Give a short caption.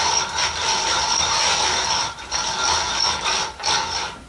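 A Miller Falls No. 120 breast drill being cranked by hand in its high-speed gear. The bit is cutting into steel, and the gears whir with a fine, rapid clicking.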